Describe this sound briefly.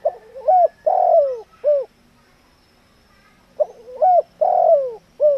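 Spotted dove cooing.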